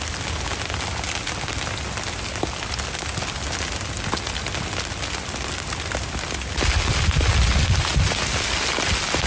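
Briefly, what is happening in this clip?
Steady rain falling on leaves and a tarp, dotted with scattered sharp drip ticks.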